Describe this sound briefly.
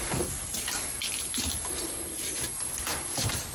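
Footsteps on a slatted wooden porch floor: scattered, irregular light knocks and clicks over a low background hush.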